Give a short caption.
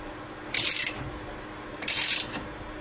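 Scissor jack being cranked up under a car's rear hub, lifting the suspension.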